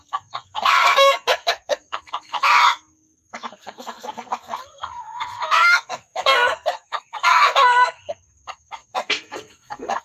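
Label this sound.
chicken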